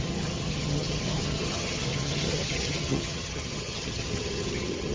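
Pork ribs, onions and tomatoes sizzling steadily in a pot, a continuous hiss as the meat cooks in its own juices.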